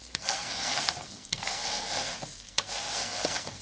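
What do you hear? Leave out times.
Hand-cranked Olds Elevator screw conveyor lifting oat flakes up its clear tube: a dry rustling and scraping of flakes against the screw and tube.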